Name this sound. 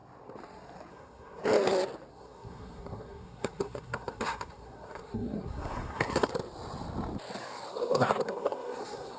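skateboard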